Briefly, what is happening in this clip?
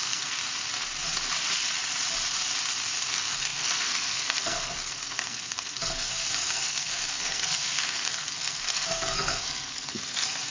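Thinly sliced Dall sheep meat sizzling in a hot wok, stirred and scraped with a spatula.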